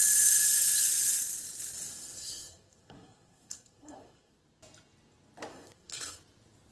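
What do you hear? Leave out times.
A knife tapping through tomato on a wooden chopping board.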